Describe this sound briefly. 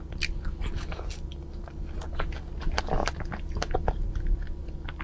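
Close-miked eating of strawberry crepe cake and fresh strawberries: wet chewing and lip-smacking with many small mouth clicks, over a steady low hum.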